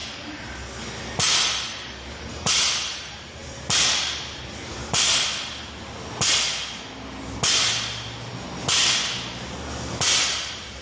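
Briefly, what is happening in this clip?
Loaded barbell with bumper plates coming down on the gym floor at each deadlift rep.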